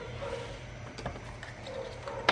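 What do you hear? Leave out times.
Two printed circuit boards handled in the hands, giving a few sharp clicks and taps as they knock together.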